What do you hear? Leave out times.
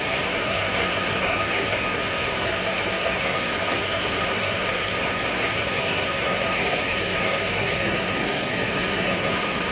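Steady rush and hum of a skin-cooling air blower over a regular train of sharp clicks from a Q-switched tattoo-removal laser firing pulse after pulse.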